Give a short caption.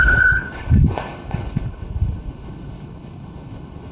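A person whistling two steady notes.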